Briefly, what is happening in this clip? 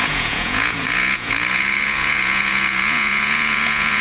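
Can-Am quad's engine running hard on a dirt trail, its pitch climbing, holding and dropping back again and again as the rider works the throttle and gears.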